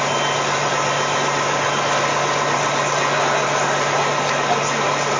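A steady engine-like drone with a constant low hum and no change in level, like an engine idling.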